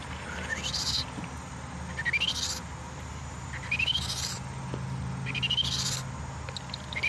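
A man's mouth imitation of a Western chorus frog call: a whistle with a uvula trill, rising in pitch. It is repeated five times, each call under a second long, about every second and a half.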